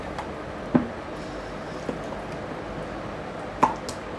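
Silicone spatula stirring thick batter in a glass bowl, with a few light knocks of the spatula against the bowl, two sharper ones, the second near the end, over a steady background hiss.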